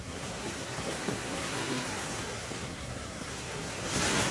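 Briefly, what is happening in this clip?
Ocean surf.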